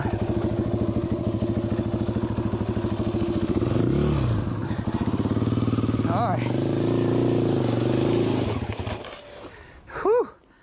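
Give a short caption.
KTM 500 EXC-F single-cylinder four-stroke dirt bike engine revving up and down repeatedly as the bike is crawled up a steep climb on the clutch.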